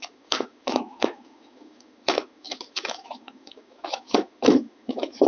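Oracle cards being shuffled by hand: short, irregular clicks and snaps as the cards slide and tap against each other, with a sharper snap just before the end.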